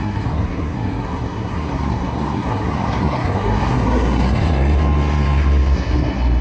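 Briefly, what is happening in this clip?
City street traffic noise.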